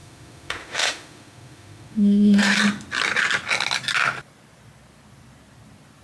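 Close handling noise of metal tweezers and a plastic cluster-lash tray: a short scrape about half a second in, then a quick run of scraping and tapping with a brief low hum, cutting off abruptly just under four and a half seconds in.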